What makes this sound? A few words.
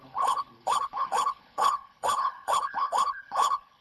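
waterhen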